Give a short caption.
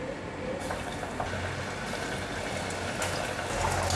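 Potato patties deep-frying in a pot of hot oil: a steady bubbling sizzle.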